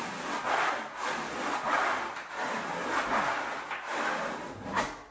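Repeated rubbing strokes against wallpaper on a wall, about one stroke a second, as the hung wallcovering is worked over by hand; the strokes grow shorter and sharper near the end.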